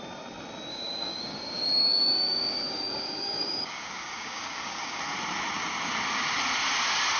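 KingTech K-80 model jet turbine starting up: a thin whine rises steadily in pitch as the rotor spools up, over a growing rush of exhaust. About four seconds in the whine steps higher and the rush grows fuller as the turbine accelerates.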